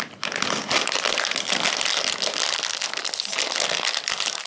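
Crinkling and crackling of a small plastic snack packet being handled and pulled open by hand.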